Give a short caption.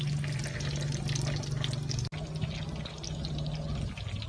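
Hay mushrooms deep-frying in a pan of hot oil, sizzling and crackling over a low hum.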